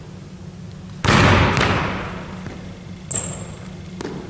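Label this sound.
basketball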